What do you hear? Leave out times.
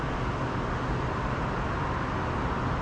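Tram rolling along its track: a steady low rumble.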